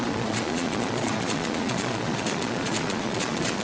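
Staedtler pigment liner fineliner nib scratching faintly across paper in a quick run of short, repeated pen strokes, inking fur hairs.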